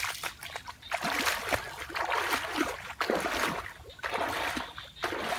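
Footsteps wading through shallow muddy water, with a splash and slosh at each stride in an even walking rhythm.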